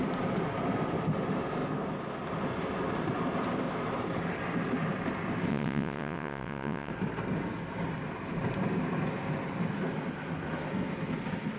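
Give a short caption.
Fireworks stock going off in a burning pyrotechnics factory: continuous rumbling booms and dense crackling, mixed with road and wind noise from a moving car.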